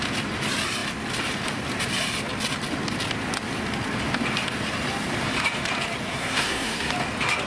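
Burning wood-frame house crackling and snapping in many quick, irregular pops over a steady rumbling background.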